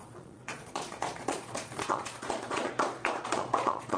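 A small group of people applauding a speaker. The individual hand claps are distinct, starting just under a second in.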